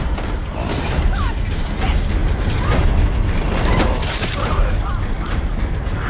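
Horror-film fight soundtrack: a loud hit at the start, then a dense clatter of metal and rattling chains over a low rumble.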